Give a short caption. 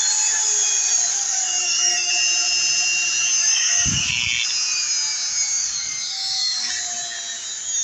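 INGCO MG1309P 130 W mini rotary grinder running with no load: a high-pitched electric motor whine.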